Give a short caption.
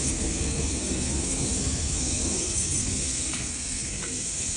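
An aerosol can of bathtub paint spraying in a long, steady hiss.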